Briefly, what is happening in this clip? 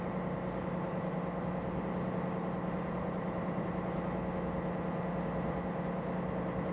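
Ship's diesel engine running steadily: an even low hum with fixed higher tones above it, unchanging in pitch or loudness.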